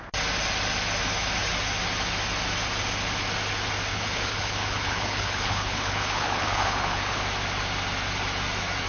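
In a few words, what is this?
truck engine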